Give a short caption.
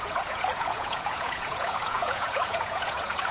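Small stream trickling and babbling steadily, an even rush of running water with no pauses.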